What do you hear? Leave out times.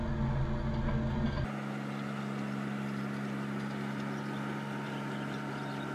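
Mini skid steer engine running steadily while its hydraulic power rake turns through the soil: a low engine hum under a noisy rushing hiss.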